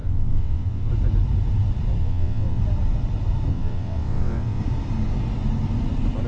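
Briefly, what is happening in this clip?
A moving car's engine and tyre road noise heard from inside the cabin: a steady low rumble that holds an even level throughout.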